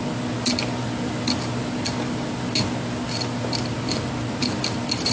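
Light, irregular clicks and ticks of a small screwdriver working tiny screws into a plastic clock housing, about a dozen in all, over a faint steady hum.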